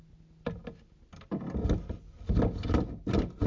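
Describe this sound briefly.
Plastic tailgate handle knocking and clattering against the hollow aluminium tailgate of a 2017 Ford F-150 as it is worked into its opening.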